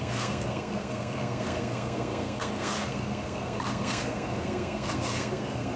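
Kitchen knife slicing through spring onion bulbs onto a wooden chopping board: irregular short cuts, about nine of them, over a steady low hum.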